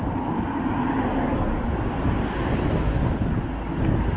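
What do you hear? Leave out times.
A car driving past on the street.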